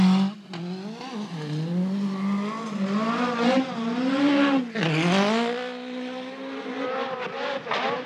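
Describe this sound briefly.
Peugeot 405 T16 hill-climb car's turbocharged four-cylinder engine at full throttle on gravel.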